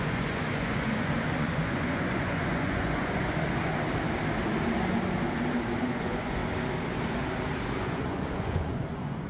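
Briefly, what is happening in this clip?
Montreal Metro Azur rubber-tyred train pulling into the station, its motor whine falling in pitch as it brakes to a stop.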